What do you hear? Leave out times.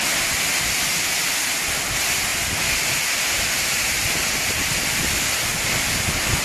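Typhoon wind and heavy wind-driven rain: a steady rushing hiss.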